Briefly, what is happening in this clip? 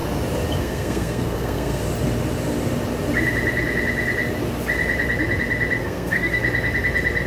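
Steady metro-platform background noise.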